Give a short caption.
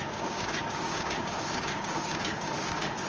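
Heidelberg GTO 46 offset printing press running and feeding sheets: a steady mechanical clatter with a rapid, even beat and a faint steady whine.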